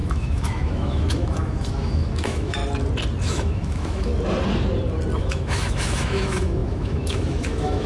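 Close-miked eating sounds: chewing, with sharp clicks of wooden chopsticks against a ceramic bowl scattered throughout, two of them louder, about two seconds in and near the end. A steady low rumble runs underneath.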